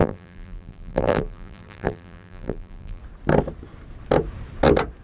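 Handling noises as a tail bolt is pushed through the tail and fuselage of a model airplane: about eight short scrapes and clicks, spaced irregularly.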